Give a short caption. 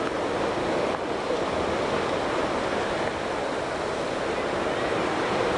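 Surf breaking on a sandy beach, a steady, even wash of waves with some wind.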